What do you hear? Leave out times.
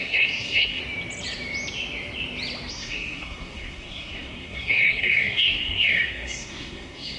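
Songbirds singing outdoors.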